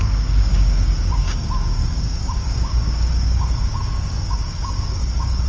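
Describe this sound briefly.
Outdoor ambience of insects droning steadily at a high pitch.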